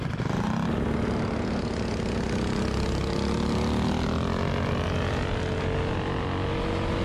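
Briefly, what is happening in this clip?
Small single-cylinder four-stroke minibike engine running under throttle while riding, its pitch rising and falling with the revs.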